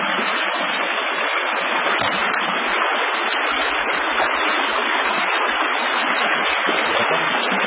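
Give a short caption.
Shallow stream water running steadily.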